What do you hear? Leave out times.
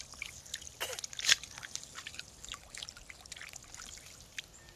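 Water trickling and splashing in a shallow plastic dish as a puppy bites and laps at the jet of a small floating fountain pump, with short splashes throughout.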